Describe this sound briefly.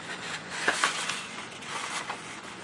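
A sheet of printer paper being handled and folded by hand.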